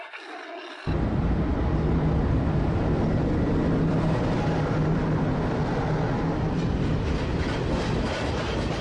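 Freight train rolling past close by: a steady loud rumble with a low hum, starting suddenly about half a second in, with wheel clicks over the rail joints in the last few seconds as the wagons pass. Before it, a brief different sound is cut off.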